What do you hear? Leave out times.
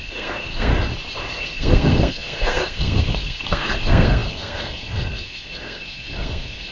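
Insects chirring steadily in the forest, a continuous high buzz with a fast pulse.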